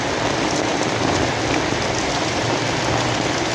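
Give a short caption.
Steady rain falling.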